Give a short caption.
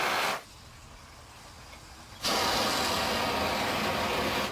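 Steam locomotive's boiler blowdown valve opened in repeated blasts.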